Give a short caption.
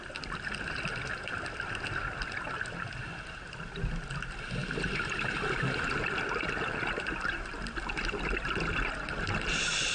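Scuba diver breathing through a regulator underwater.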